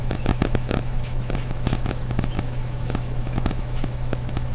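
Crackling static in a computer's audio recording: irregular clicks and pops over a steady low electrical hum, thicker in the first couple of seconds. The speaker puts the static and crackling down to problems with her computer.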